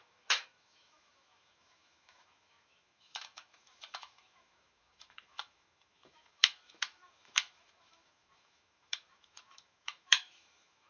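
Sharp plastic clicks and knocks of a cylindrical camera lithium battery being handled and pushed into the slot of a handheld plastic battery checker. About a dozen irregular clicks, the loudest a little under half a second in and in the second half.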